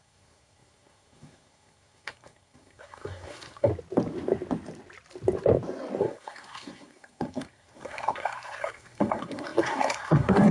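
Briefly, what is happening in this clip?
Kayak paddling with a double-bladed paddle.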